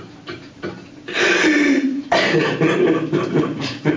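A man sobbing into his hands. About a second in comes a breathy wail that falls in pitch, followed by broken, halting sobs.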